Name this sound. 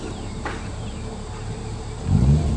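car engine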